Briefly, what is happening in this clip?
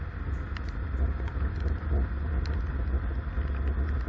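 Motorcycle riding in the rain, heard as heavy wind rumble on an action camera's microphone over steady road and engine noise, with scattered sharp ticks.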